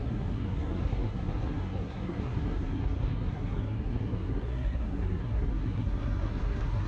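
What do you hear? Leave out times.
Steady low rumble of semi-truck diesel engines and traffic.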